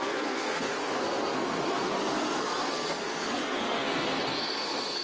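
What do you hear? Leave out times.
Passenger coaches rolling past close by, with scattered clicks of the wheels over rail joints.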